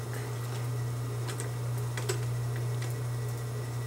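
Consew 225 industrial walking-foot sewing machine turned slowly by its handwheel: scattered, irregular light clicks from the mechanism over a steady low motor hum.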